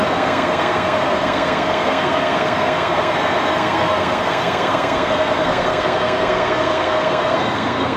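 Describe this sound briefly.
1941 Axelson gearhead lathe running under power while a high-speed steel tool takes a finishing cut on a small-diameter free-machining steel part.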